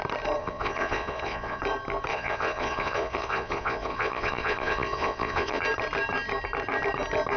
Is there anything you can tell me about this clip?
Sound effects > Objects / House appliances
A chinese health balls box shaking and chiming.